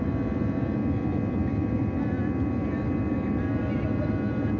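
Steady cabin noise of an Airbus A320-200 in flight, heard at a window seat beside the engine: a constant rush of jet engines and airflow with steady whining tones over it.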